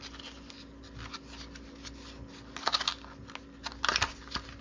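Clear plastic blister pack being handled and prised open: irregular clicks and crackles of the stiff plastic, busier about three seconds in and again near the end.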